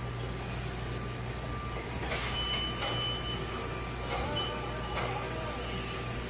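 Steady low hum of running plastic injection molding machines with a thin steady whine over it, and a brief higher tone about two seconds in.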